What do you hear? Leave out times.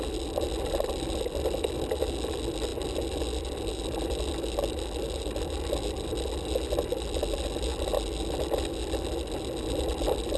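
Steady rumble and rattle of a road bike rolling over rough asphalt, the road vibration picked up through a handlebar-mounted camera.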